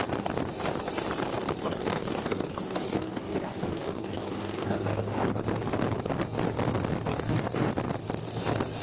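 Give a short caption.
Motorcycle engines running steadily at cruising speed, heard through heavy wind buffeting on the microphone.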